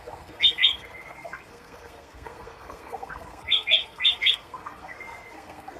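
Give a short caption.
A small bird chirping in short, high chirps.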